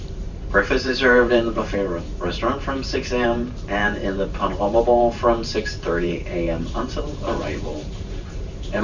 recorded on night ferry trelleborg - travemuende, august 10 to 11, 2008.